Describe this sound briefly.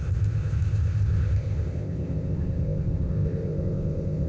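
Ford Mustang GT500's supercharged 5.4-litre V8 idling steadily around 1,000 rpm.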